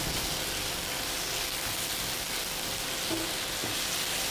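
Onions, green chillies, curry leaves and freshly added ginger garlic paste sizzling steadily in groundnut oil in a pan, the base for a masala paste being fried. A flat spatula stirs and scrapes the pan lightly a couple of times.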